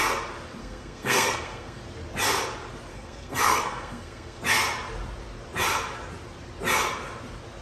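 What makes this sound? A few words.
breathing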